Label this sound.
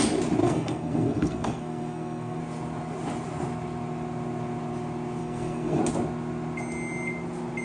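microwave oven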